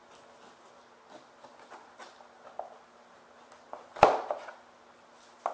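Fillet knife cutting along a channel catfish's backbone to free the fillet: soft slicing and scraping with small taps on a plastic cutting board, and one sharp louder knock about three and a half seconds in.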